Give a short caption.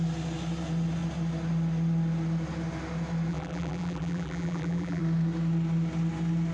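Diesel engines of heavy road-paving machinery running steadily, a constant drone with a strong, unchanging low hum.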